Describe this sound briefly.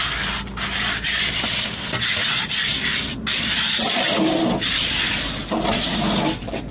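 Steel hand trowel scraping and smoothing wet cement mortar in irregular strokes.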